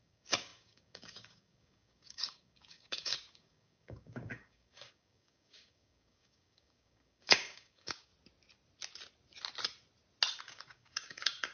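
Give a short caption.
Glossy slime and soft clay being pressed, squeezed and pulled apart by hand.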